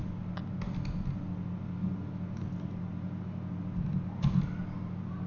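A few scattered clicks of a computer keyboard and mouse, the loudest near four and a half seconds in, over a steady low hum.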